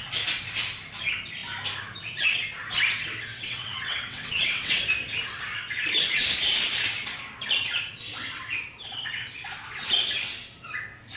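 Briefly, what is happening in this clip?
Several budgerigars chattering: a continuous mix of warbling chirps and short squawks that swells into louder bursts.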